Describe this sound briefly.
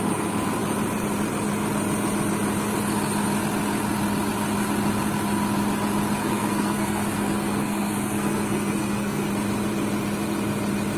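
John Deere 6155M tractor's diesel engine idling steadily.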